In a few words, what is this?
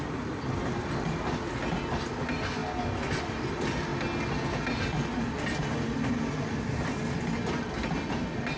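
passing train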